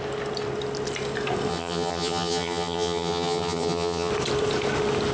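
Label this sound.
soda can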